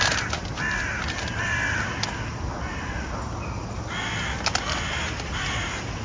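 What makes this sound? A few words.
crow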